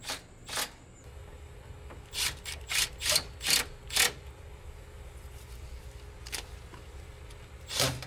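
Irregular sharp clicks and knocks, some in quick runs, over a steady low rumble. The sound cuts off abruptly at the end.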